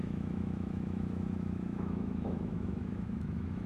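BMW R1250 boxer-twin motorcycle engine idling steadily, a continuous low rumble, as the bike waits to ride off a ferry deck.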